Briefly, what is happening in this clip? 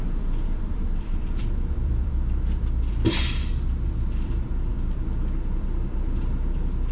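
A 2018 Volvo B7R city bus's 7-litre turbo diesel runs under way with a steady low rumble. There are four short hisses of air from the air brakes.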